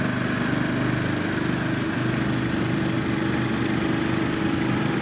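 Engine idling steadily, a low hum that holds one pitch throughout.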